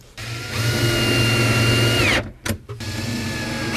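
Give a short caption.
Bosch 18 V cordless drill/driver driving screws through a metal drawer slide into OSB, in three runs.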